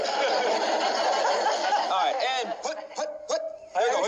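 Sitcom studio audience laughing together for about two seconds, then a few short excited shouts and yelps from the players as the play gets going.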